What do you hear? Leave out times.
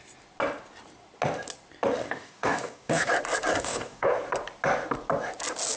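Rubber brayer rolling printing ink out on a glass slab, a sticky rasping with each stroke.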